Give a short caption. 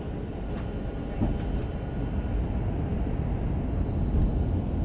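Airliner cabin noise on descent.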